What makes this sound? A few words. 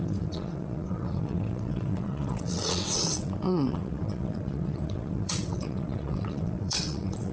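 eating noodles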